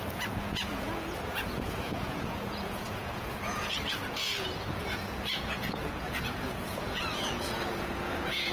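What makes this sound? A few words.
gull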